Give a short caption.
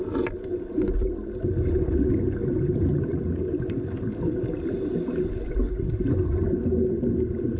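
Underwater sound of scuba divers breathing through their regulators.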